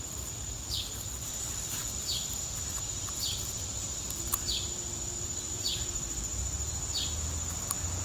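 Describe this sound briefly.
Summer insect chorus.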